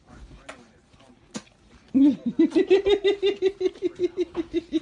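A child laughing hard in a rapid, steady run of giggles that starts about two seconds in, after a few soft clicks.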